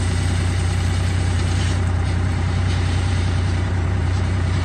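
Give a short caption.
Vaibhav Agro Industries semiautomatic thresher running with a steady low hum, while threshed crop pours from its tipped hopper into a trailer.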